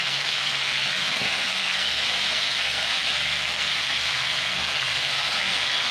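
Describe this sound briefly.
Pork belly slices frying in hot oil in a wok, a steady sizzle that gradually gets a little quieter.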